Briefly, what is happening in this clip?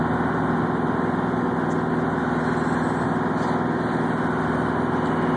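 A boat's engine running steadily at an even pitch, a constant hum.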